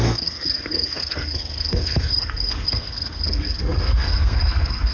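An insect calling in the night, a steady high-pitched chirp pulsing about three times a second. Faint voices murmur now and then under it.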